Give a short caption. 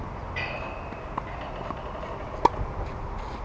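Tennis racket striking a ball.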